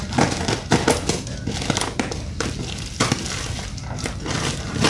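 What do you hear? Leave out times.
Plastic wrapping and packing tape on a parcel crinkling and tearing in irregular crackles as a box cutter slices it open and hands pull it apart.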